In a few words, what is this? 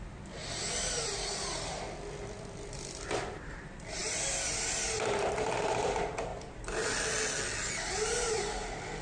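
electric drill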